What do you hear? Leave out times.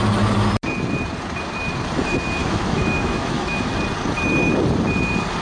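A coach's diesel engine running with a steady low drone.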